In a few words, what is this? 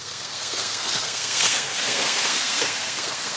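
sea waves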